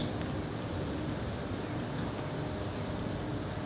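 Marker pen writing on a flip-chart pad: a quick run of short, faint scratchy strokes on the paper.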